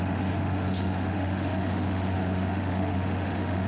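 A steady low hum, with a faint tick about a second in.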